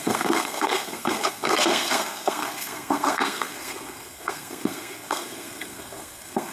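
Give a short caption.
A flowerpot carried and tossed about in a dog's mouth, knocking and clattering in irregular clicks and knocks.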